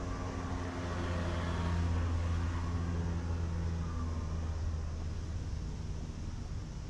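A motor vehicle passing close by in street traffic: its low engine hum swells to a peak about one and a half seconds in, then fades away over the next few seconds.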